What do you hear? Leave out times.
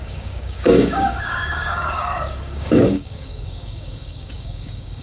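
Insects trilling steadily in high tones.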